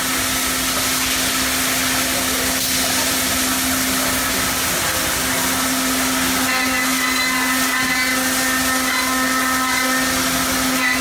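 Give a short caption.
Woodmaster four-head CNC oval mortising machine running, its spindle motors giving a steady hum.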